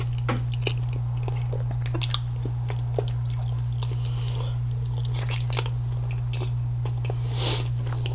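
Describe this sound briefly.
Close-miked chewing and biting of a saucy seafood boil.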